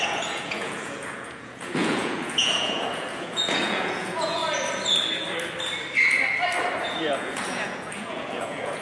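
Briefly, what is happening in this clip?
Table tennis ball being hit back and forth, with many short sharp pings off the paddles and table, and voices talking in the background.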